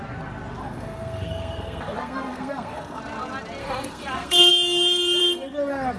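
A vehicle horn sounds one loud, steady note for about a second near the end, over people's chatter. A fainter, shorter horn-like tone comes about a second in.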